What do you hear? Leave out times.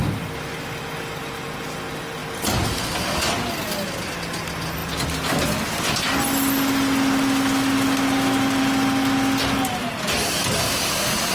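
Heil split rear-loader garbage truck's diesel engine running with a steady hum.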